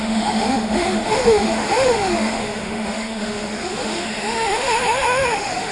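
Several 1/8-scale nitro RC buggy engines revving up and down in high-pitched whines as the cars race around the track, the pitch swooping up and falling away again and again, over a steady low hum.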